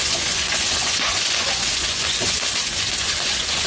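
Cauliflower florets sizzling in hot oil in a stainless steel pan: a steady hiss with scattered crackles.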